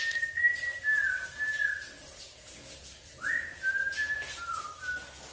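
A person whistling a short tune in two phrases of held notes that step up and down. The second phrase starts about three seconds in with a quick upward slide.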